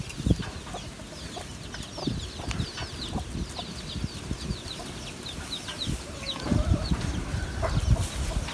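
Birds chirping in the background, many short falling chirps, over low thumps and rubbing close to the microphone that grow louder near the end.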